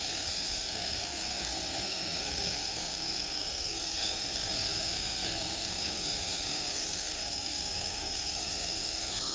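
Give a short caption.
Gas torch flame hissing steadily while heating a metal seam for hard soldering.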